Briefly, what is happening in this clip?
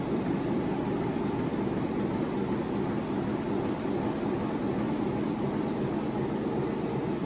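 Large 16-cylinder twin-turbocharged diesel engine running steadily, a loud continuous drone with a rapid, even firing chatter.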